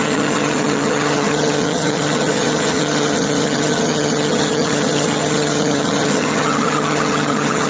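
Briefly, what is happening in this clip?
Engine and propeller of a powered-paraglider trike running steadily in flight: a loud, constant drone with a strong unchanging hum, with no change in engine speed.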